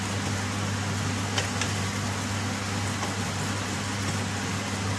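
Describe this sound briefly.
Wooden spatula knocking and scraping against a stainless steel pot as vegetable rice and fried egg are mixed.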